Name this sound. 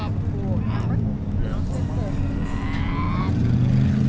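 car engine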